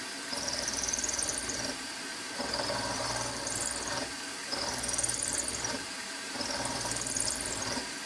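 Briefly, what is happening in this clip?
Milling machine spindle running while an end mill is pecked repeatedly into a metal conrod blank, a few thou at a time.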